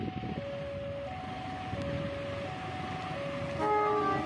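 A warning alarm alternating steadily between two tones, low then high, over a low rumble. About four seconds in, an approaching CC 201 diesel locomotive sounds a short horn blast that dips in pitch and is the loudest sound.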